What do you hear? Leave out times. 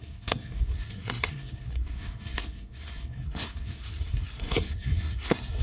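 Stems of marsh yellow cress snapping as they are picked by hand.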